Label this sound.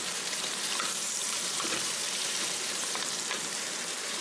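frying food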